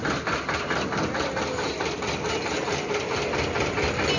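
An engine running steadily with a rapid, even knocking beat, against the noise of a busy street.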